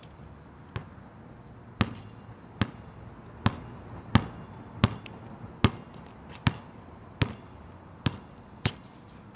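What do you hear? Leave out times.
A basketball dribbled on an asphalt court.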